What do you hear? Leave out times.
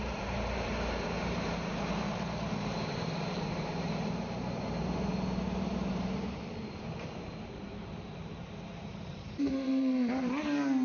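Cabover diesel dump truck approaching, its engine drone growing steadily louder.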